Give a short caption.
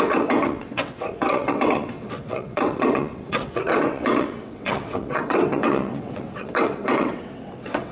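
Ratchet wrench clicking in repeated short runs as it cranks a screw-driven push tool braced against the wing spar, forcing a bird-strike dent out of the aluminium leading-edge skin.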